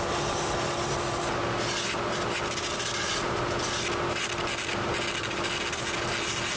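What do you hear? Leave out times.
Wood lathe spinning a 20-inch MDF disc with a steady hum, while a hand-held turning tool scrapes the spinning MDF to true it flat and round.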